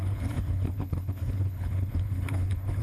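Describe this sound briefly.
Loud, steady low rumble picked up by a seat-post-mounted camera on a moving bicycle: road vibration and wind on the camera housing as the bike rides over wet pavement, with city traffic mixed in.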